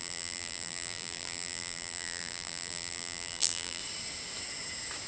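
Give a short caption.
Insect chorus droning steadily, several high-pitched unchanging tones held together, with a few short sharp clicks or snaps scattered through.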